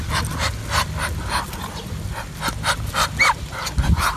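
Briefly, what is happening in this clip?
Flock of Muscovy ducks pecking grain off dirt ground.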